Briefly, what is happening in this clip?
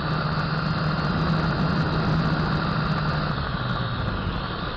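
Motor and rotors of a radio-controlled model helicopter running steadily in flight, heard close up from on board: a steady high whine over a low hum that changes little.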